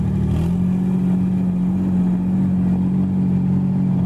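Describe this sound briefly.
Deutz three-cylinder turbo diesel engine of a 1999 Gehl 4835 SXT skid steer running steadily while the machine is worked.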